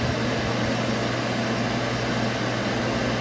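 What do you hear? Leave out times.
Steady low hum and hiss of background noise.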